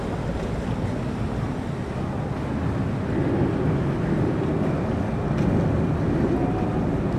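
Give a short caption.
A motorboat running past on the lake, over a steady wash of water and wind, with cars driving across the highway bridge overhead; the sound swells and eases several times.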